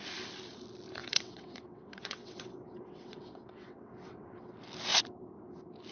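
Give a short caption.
Plastic candy packets handled and crinkled.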